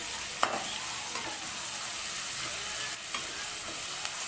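Chopped onions, green chillies, garlic and ginger sizzling steadily in hot oil while being sautéed to soften, stirred with a perforated steel spoon that clinks against the metal pan a few times.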